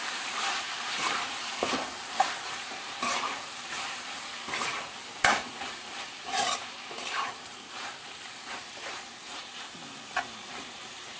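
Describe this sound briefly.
Metal spoon stirring and scraping large shrimp and curry paste around a metal pot, over a steady sizzle of the shrimp frying dry in the paste (the bunjay stage.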